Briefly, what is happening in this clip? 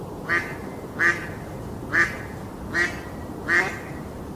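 A duck quacking: eight short single quacks at uneven intervals.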